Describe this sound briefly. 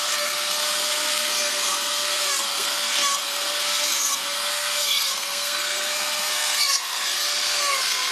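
Electric die grinder with a half-inch carbide flame burr on a quarter-inch shaft, running steadily and grinding wood with a high hiss. The motor's tone sags briefly again and again as the burr is pressed into the wood.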